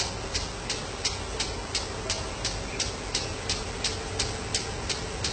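Impact sprinkler ticking evenly, about three clicks a second, as it sprays and turns across a field of plants, over a faint steady hiss.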